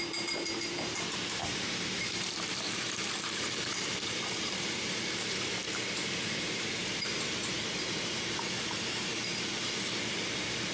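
Chicken broth pouring from a can into a pot of melted butter: a steady liquid pour, with a few light metallic clinks from the can in the first two seconds.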